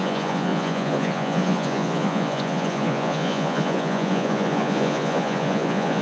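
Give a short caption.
Steady sound of shallow water running over rocks, close to the microphone.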